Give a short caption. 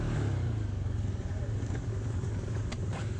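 Can-Am ATV engine running under load, its pitch shifting with the throttle.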